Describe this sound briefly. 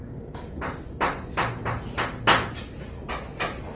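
Chalk drawing on a chalkboard.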